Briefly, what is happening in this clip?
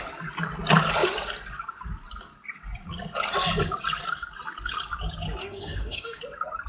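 Swimming-pool water sloshing and splashing right at a microphone sitting at the waterline, in uneven surges.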